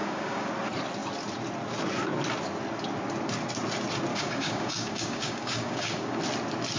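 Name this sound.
fish scaling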